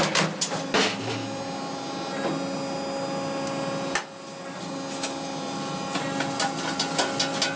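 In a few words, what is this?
metal shear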